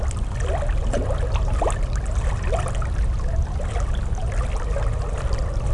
J. Basanavičiaus g., Utena, Lithuania - river rase
8 March 2019, 15:38